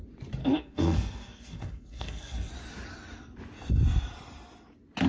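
Handling noise from a phone held against clothing: rustling and brushing, short breathy sounds, and a dull knock about four seconds in.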